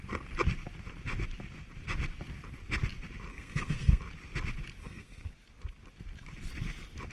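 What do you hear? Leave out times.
Dog sled gliding over snow: the runners scrape and hiss steadily while the sled knocks and rattles irregularly as it jolts over bumps.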